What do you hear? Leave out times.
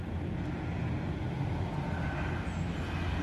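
Steady low rumble of motor traffic in outdoor ambience, with a few faint short high chirps now and then.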